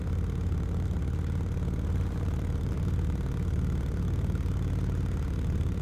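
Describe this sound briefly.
Touring motorcycle engine running steadily, heard from the rider's seat behind the windshield.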